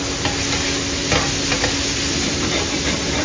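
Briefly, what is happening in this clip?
Food frying and sizzling on a hot pan while it is stirred, with repeated scrapes and clinks of a utensil against the metal.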